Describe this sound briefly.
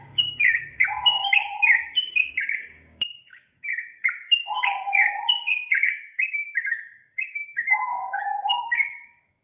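Yellow-vented bulbul (trucukan) singing: phrases of quick bubbly chirping notes, broken by short pauses.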